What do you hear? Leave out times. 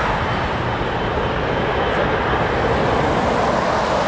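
Airbus A380's four turbofan engines at takeoff thrust: a loud, steady rushing noise.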